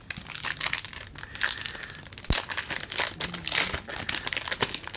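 Foil booster pack wrapper crinkling and rustling as it is handled and opened, in a dense run of small crackles, with one sharp click about two seconds in.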